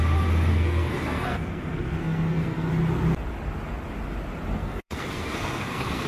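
Street traffic noise with a low vehicle-engine hum. After a cut about five seconds in, small waves wash onto a sandy beach.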